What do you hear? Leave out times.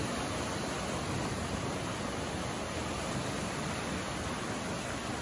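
A flood-swollen river rushing fast and turbulent in a flash flood.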